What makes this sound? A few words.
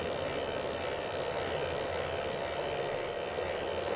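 wind noise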